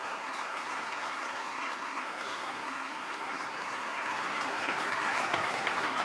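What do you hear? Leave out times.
Large audience applauding.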